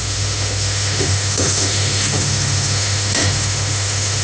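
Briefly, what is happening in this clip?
Sliced onions and green chillies sizzling in oil in a stainless steel kadai.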